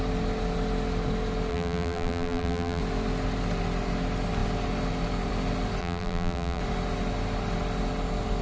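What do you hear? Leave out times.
MAN truck's diesel engine running steadily to drive the hydraulics of a Schwing Stetter S36X concrete boom pump as the boom folds down.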